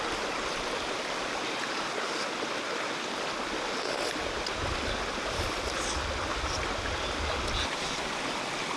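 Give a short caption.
Steady rushing noise of running water, with scattered light clicks and low gusts of wind on the microphone that come and go for the first two-thirds.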